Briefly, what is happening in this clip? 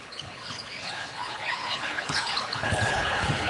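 Basketball game arena sound: a ball bouncing on the court among crowd voices, fairly quiet, starting after a brief moment of silence.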